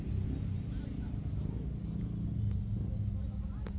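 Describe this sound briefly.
Busy parking-lot street ambience: a steady low hum of vehicle engines and traffic, with scattered voices of people nearby.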